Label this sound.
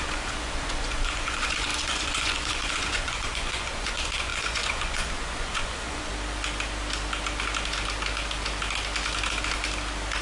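computer keyboard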